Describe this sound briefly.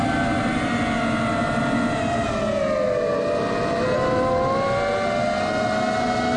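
Electric motors and propellers of a multirotor drone whining, their pitch following the throttle.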